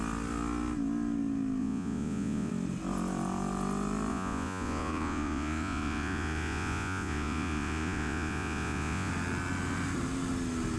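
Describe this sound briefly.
Kawasaki Ninja 400's parallel-twin engine under hard riding.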